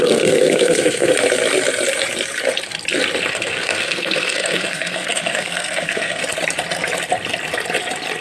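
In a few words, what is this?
water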